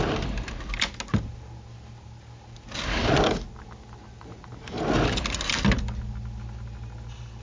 Sound effects > Objects / House appliances
Wood Drawer Opens and closes
Drawer, Close, Open